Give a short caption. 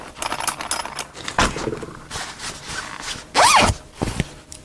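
Stationery being handled: irregular clicks, taps and knocks of plastic boxes, lids and pens being picked up and set down, with a few longer rustles of plastic packaging.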